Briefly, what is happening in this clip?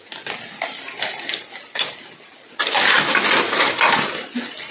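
A serving spoon clattering and scraping in a metal pot of thick duck curry and the curry dropping onto a banana leaf, in a few short bursts.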